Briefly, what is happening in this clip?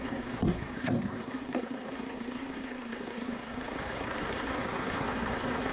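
Opel Astra H's 1.9 CDTI four-cylinder common-rail diesel idling steadily, with several sharp knocks over it.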